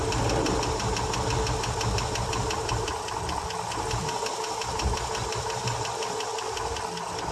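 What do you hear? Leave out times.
International Harvester 392 V8 running on fuel poured into the carburetor, with a rapid, even ticking over the engine note. The ticking is the light IH lifter tick of hydraulic lifters not yet pumped back up after years of sitting.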